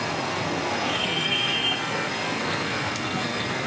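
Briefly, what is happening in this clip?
Steady hiss of street traffic on a wet road, motorbikes and cars passing.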